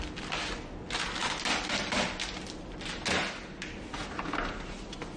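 Kitchen storage containers being handled while flour is refilled: a quick run of light clicks and taps about a half to one and a half seconds in, then a single louder knock about three seconds in.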